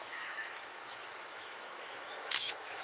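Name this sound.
bird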